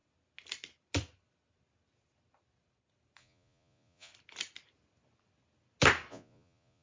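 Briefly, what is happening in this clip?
Plastic Nerf dart pistols being loaded and primed, clicking and clacking.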